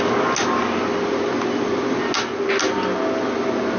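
Three sharp clicks from the controls of a Heathkit GD-1190 metal detector being switched and adjusted: one about half a second in, then two close together past the two-second mark, over a faint steady hum. The detector gives no beep.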